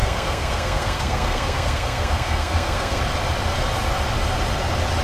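Mr. Heater F299201 blower fan running on a propane wall heater, a steady low rumble of moving air, the fan having kicked in once the heater warmed up.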